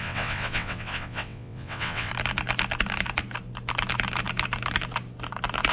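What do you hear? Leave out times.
Typing on a modded Keychron K4 V2 mechanical keyboard: stock Gateron Red linear switches lubed with Krytox 205 and 105, and tuned, lubed stock stabilizers, with a tape mod and PE foam mod.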